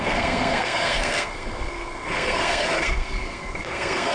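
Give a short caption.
Coarse 180-grit whetstone on a KKMoon fixed-angle sharpener being stroked along a steel kitchen knife blade.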